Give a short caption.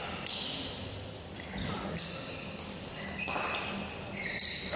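Badminton play on an indoor court: racket strikes on the shuttlecock, sneakers squeaking on the court floor, and running footsteps, in short spells with pauses between them.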